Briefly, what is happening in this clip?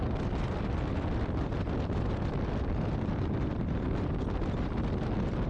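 Steady wind rush buffeting the microphone of a Yamaha Ténéré 700 motorcycle cruising at road speed, with the bike's parallel-twin engine running under it.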